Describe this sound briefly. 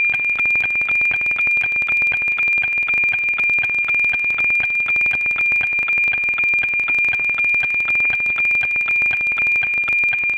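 NOAA-19 weather satellite's APT image signal on 137.1 MHz, demodulated to audio.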